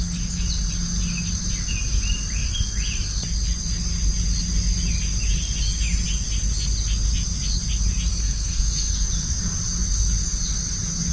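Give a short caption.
Insects trilling steadily in a continuous high drone.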